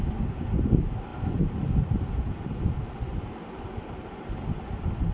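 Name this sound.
wind noise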